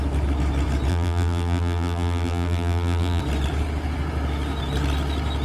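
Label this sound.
tractor engine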